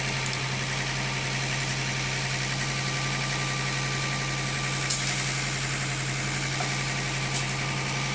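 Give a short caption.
Tractor diesel engine running at a steady speed, driving the hydraulic timber crane and log grab, with a steady low hum and a faint whine.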